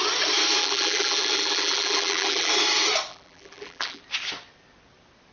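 Cordless drill running at speed as it bores a hole through a plywood shelf, a steady whine for about three seconds that stops abruptly, followed by two brief, quieter noises.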